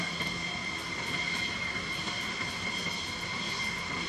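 USAF Thunderbirds F-16 fighter jets idling on the flight line: a loud, steady jet whine with a high, unwavering tone over a low rumble.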